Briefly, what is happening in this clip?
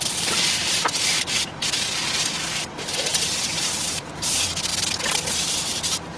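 A stiff plastic scrub brush scrubbing a wet steel knife blade in five bursts of brisk strokes, with a few sharp clicks of the brush or blade knocking; the mustard used for the blade's patina is being scrubbed off.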